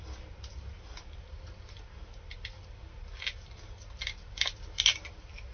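A two-part mould being pulled apart by hand to free a resin casting: a faint low handling rumble with scattered sharp clicks and crackles, the loudest about five seconds in.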